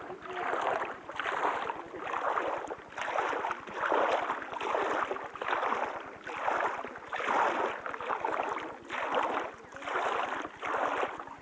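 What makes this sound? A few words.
water splashing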